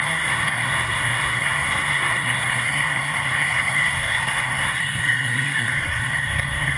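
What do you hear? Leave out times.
Classic racing sidecar outfit's engine running hard on board.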